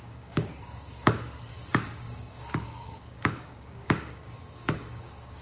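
Chef's knife slicing through mushrooms and knocking down onto a marble cutting board: nine sharp, evenly paced knocks, about three every two seconds.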